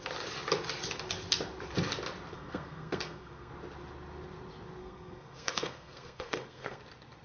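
Paper and magazines being handled and stacked, then bundled with twine: a run of crisp rustles and light knocks through the first three seconds, and a few more near the end.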